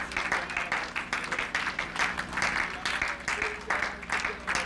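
A small congregation clapping, the individual claps distinct at several a second.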